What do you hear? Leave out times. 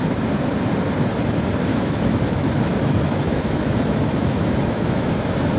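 Ocean surf: a steady rushing hiss of breaking waves.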